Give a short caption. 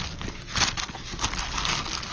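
Plastic and cardboard packaging handled by hand: crinkling and rustling, with scattered clicks and taps as boxes are opened and moved.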